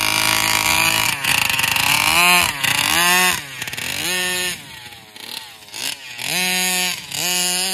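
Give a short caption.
Meyer-ported 32cc two-stroke engine of a Rovan RC buggy, breathing through a Taylor RC side pipe and a Roostertail 990 carburetor, revving up and down in repeated throttle bursts as the buggy is driven.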